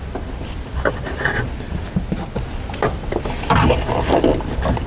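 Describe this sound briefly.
Hand-handling clicks and knocks of hard plastic as a pressure-bleeder adapter cap is fitted and screwed onto a brake fluid reservoir.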